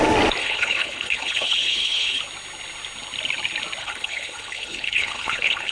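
Scuba regulator exhaust bubbles heard underwater: bubbling and crackling in bursts a second or two long as the diver breathes out.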